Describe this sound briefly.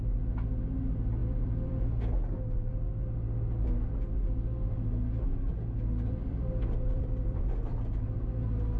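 CAT 314 excavator's diesel engine running steadily under work, heard from inside the operator's cab.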